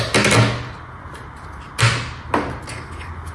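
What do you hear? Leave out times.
Irregular clicks, taps and knocks of hard plastic and metal parts and hand tools handled during repair of a spray drone's arm-lock mechanism, as a rubber sleeve, bolt and spring are fitted and a screw is driven.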